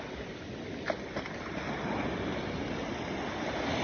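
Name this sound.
sea waves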